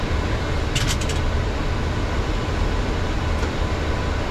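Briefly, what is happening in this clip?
Steady cockpit noise of a Boeing 737-800 in flight, a deep even rush of airflow and engines, with a few short clicks scattered through it.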